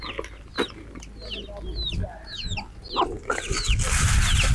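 Chickens clucking, with many short, high, falling peeps repeating throughout. Near the end a rustle with low bumps comes up over them.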